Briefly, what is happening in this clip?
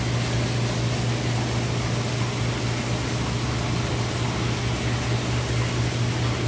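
Aquarium filtration equipment running: a steady low hum under an even hiss.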